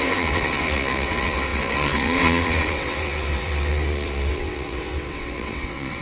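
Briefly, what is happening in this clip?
Dirt bike engine revving up and down through the gears under hard riding on a motocross track.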